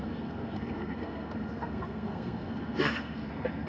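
A motor hums steadily over water and wind noise, with one short sharp sound about three seconds in.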